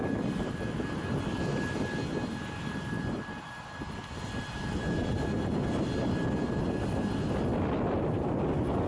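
ATR 72-600 turboprop on final approach: its two engines and propellers make a steady drone with a thin high whine. The noise dips about three and a half seconds in, then grows louder through the second half as the aircraft comes closer.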